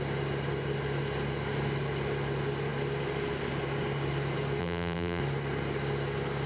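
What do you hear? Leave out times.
Wood chipper's engine running steadily at one constant speed, a low hum with steady overtones.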